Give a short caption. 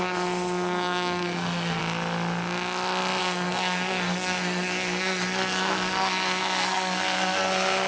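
2004 Dodge Ram's 5.9 L Cummins turbo-diesel pulling a weight-transfer sled under full load, held at a steady high engine note through the pull.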